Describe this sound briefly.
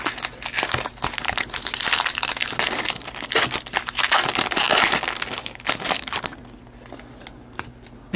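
Foil trading-card pack wrappers crinkling and tearing as packs are handled and opened, in irregular bursts with short pauses between them.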